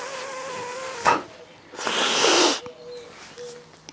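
A person straining hard on a wrench: a faint, wavering strained hum, a short knock about a second in, then a heavy breath.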